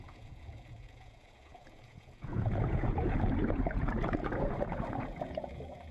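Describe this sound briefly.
Scuba diver breathing through a regulator underwater, heard through a camera's waterproof housing.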